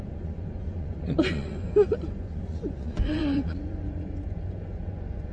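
Steady low rumble of a car cabin on the move, with two brief wordless vocal sounds: a short exclamation with a sharp click about one and a half seconds in, then a held hum-like note a little later.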